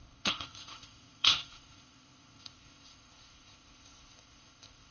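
Cardstock paper flowers being handled and pressed into place: two short crackling rustles about a second apart, then a few faint ticks, over a faint steady hum.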